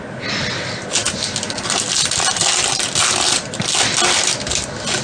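Shiny foil wrapper of a 2019 Topps Holiday baseball card pack crinkling and tearing open by hand, in a run of crackling rips that are loudest in the middle. A brief soft knock comes right at the start.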